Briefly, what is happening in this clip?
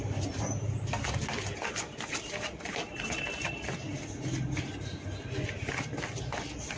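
Deck of tarot cards shuffled by hand: a quiet run of soft flicks and taps as the cards slide against each other.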